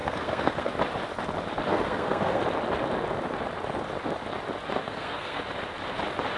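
Wind and road noise picked up by a camera mounted on a moving motorcycle: a steady, dense crackling rush with no distinct engine note.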